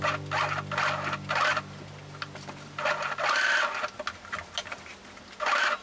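Sewing machine stitching in short, slow runs, then fabric rustling and sliding twice as it is shifted and turned under the presser foot.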